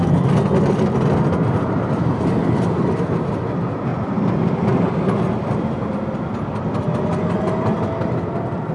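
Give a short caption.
A tram passing close by.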